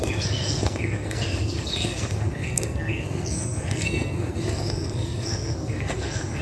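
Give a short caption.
Footsteps walking on a leafy dirt woodland trail, with many small birds chirping in short calls throughout, over a steady low rumble.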